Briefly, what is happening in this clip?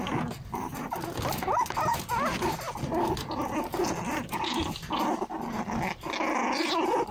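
Prague Ratter puppies play-fighting.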